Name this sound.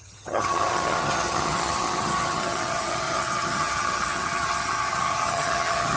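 pressure washer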